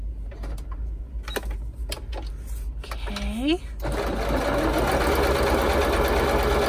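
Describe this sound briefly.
Singer Patchwork electric sewing machine stitching through layered paper.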